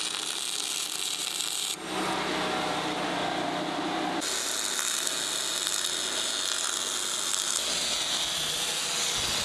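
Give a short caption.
Metal fabrication work in a run of short takes: power-tool cutting and grinding, and arc welding.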